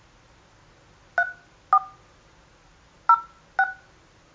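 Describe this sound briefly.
Telephone keypad touch tones (DTMF): six short two-tone beeps in three pairs, keying in a six-digit verification code during an automated phone call. The tone pairs match the digits 0-8-3-4-0-6.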